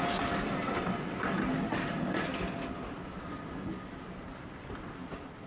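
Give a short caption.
Diesel-hauled passenger train passing.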